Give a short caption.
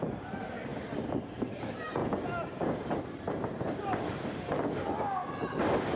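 Small live wrestling crowd shouting and yelling amid the slaps and thuds of two wrestlers striking each other and hitting the ring canvas.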